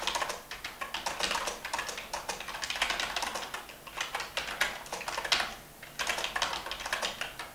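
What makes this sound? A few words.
keyboard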